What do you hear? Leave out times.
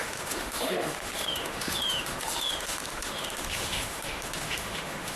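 Two domestic cats fighting on dry leaves: scuffling and rustling.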